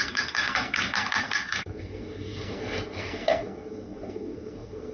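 Metal fork beating eggs in a bowl: a quick run of clinks, about six strokes a second, stopping after about two seconds. One more single clink about three and a half seconds in.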